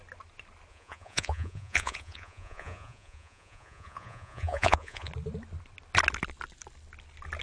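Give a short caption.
Underwater sound picked up by a camera in a waterproof housing on a freediver: a low, muffled rumble of water movement with scattered sharp clicks and knocks at irregular intervals.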